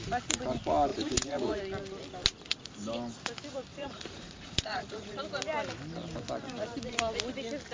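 Indistinct conversation among several people, with scattered sharp clicks.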